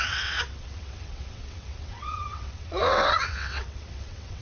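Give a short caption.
Japanese macaque calls.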